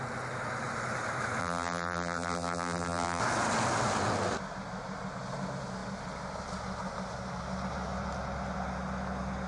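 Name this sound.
vehicle engine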